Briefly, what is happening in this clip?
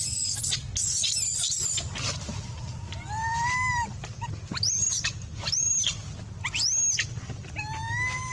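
A baby macaque gives distress calls: loud, shrill, arched screams repeated about a dozen times.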